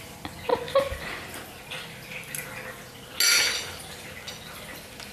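Cutlery knocking against dishware while pasta is eaten: two light clinks about a second in, then a louder clatter a little past the middle.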